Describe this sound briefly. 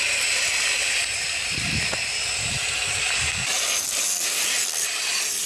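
Electric motor and geared drivetrain of an RC scale crawler truck running as it crawls over mud and rocks, with a steady high-pitched whine.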